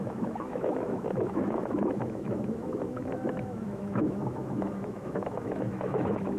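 A boat's engine running steadily at idle, with water splashing and slapping beside the hull in irregular bursts.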